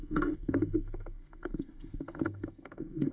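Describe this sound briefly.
Rapid, irregular clicking, knocking and rubbing from hands and a handheld camera moving about a vehicle cab and its switch panel, over a faint steady low hum.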